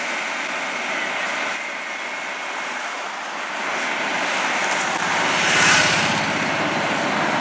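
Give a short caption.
Fire engine responding: its engine runs as it pulls out.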